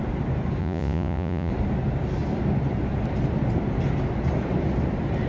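Subway trains approaching on elevated steel tracks: a steady low rumble of wheels on the rails.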